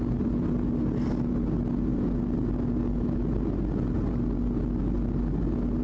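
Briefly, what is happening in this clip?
Airliner cabin noise heard from a window seat over the wing: the jet engines and airflow make a loud, steady drone with a constant low hum.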